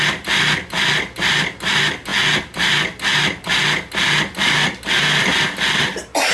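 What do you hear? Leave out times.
Food processor mixing flour and egg into pasta dough.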